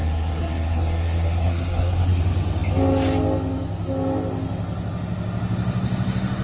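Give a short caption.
LIRR DE30AC diesel-electric locomotive's EMD 12-cylinder 710 engine running with a steady low hum, with a few brief high-pitched sounds along the way.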